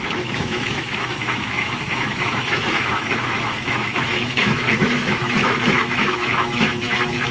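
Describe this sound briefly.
Handheld stick blender running steadily, submerged in a pitcher of teal cold process soap batter and churning the liquid as it mixes.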